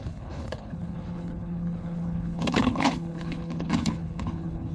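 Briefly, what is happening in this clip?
Clear plastic tackle box of fish-tagging gear being opened and handled: a few sharp plastic clicks and clatters as the lid and contents are moved.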